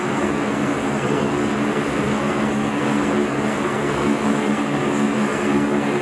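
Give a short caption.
The four-engine turboprop powerplant of a U.S. Marine Corps KC-130J Hercules running steadily on the ramp. A constant propeller hum sits over a broad rushing noise.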